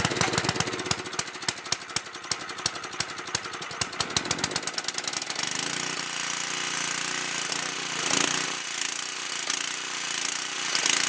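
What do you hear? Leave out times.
Tecumseh 10 hp single-cylinder engine on a Homelite 5000-watt generator running just after starting.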